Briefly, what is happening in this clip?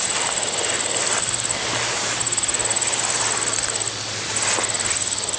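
Insects trilling steadily in a high, rapidly pulsing chirr with short breaks, with a few faint footsteps.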